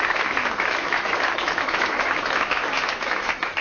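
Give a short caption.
Audience applauding after a reading.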